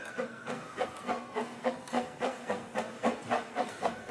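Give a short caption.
Saddle-tank steam locomotive 'Talyllyn' working a train.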